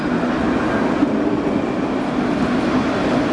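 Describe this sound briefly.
Alstom Citadis electric tram running past at close range: a steady rumble of wheels on rail that slowly fades as it moves away, with a few faint high tones and light clicks later on.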